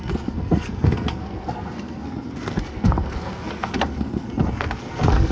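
Wind buffeting the microphone over water sloshing against a small boat's hull, with splashes and knocks as a dripping crab pot is hauled up out of the sea and over the gunwale. Two heavier thumps stand out, about three seconds in and near the end.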